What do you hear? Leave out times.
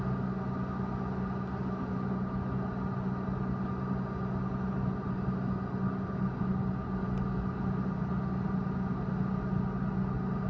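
Cabin noise of a CRJ-200 regional jet taxiing, its two rear-mounted General Electric CF34 turbofans at low taxi thrust: a steady hum with several held tones, not yet at takeoff power.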